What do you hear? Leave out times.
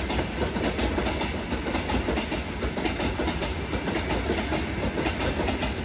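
A freight train of open gondola wagons rolling past at speed, the wheels clattering steadily on the rails over a continuous low rumble.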